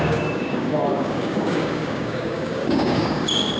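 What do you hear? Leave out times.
Squash rally: a handful of sharp ball strikes off racket and walls, ringing in the hall, with brief sneaker squeaks on the wooden court floor.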